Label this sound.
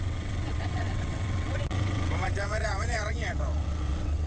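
auto-rickshaw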